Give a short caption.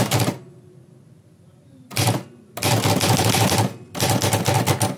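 Rapid typing.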